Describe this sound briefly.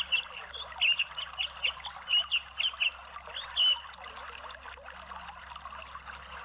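Steady rush of running water, like a stream or waterfall, with several bursts of quick, high chirping calls over it: a nature-sound therapy track for a caged orange-headed thrush.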